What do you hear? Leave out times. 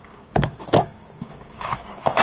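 Stainless steel cutlery pieces handled and lifted out of a presentation box: scattered light clicks and taps.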